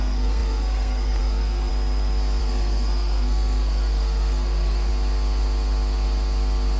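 Steady electrical mains hum with a faint high-pitched whine above it, unchanging throughout.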